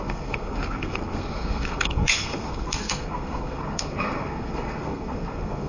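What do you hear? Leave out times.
Sharp plastic clicks as the launcher tubes of a toy rocket-launcher truck are tilted and swivelled by hand.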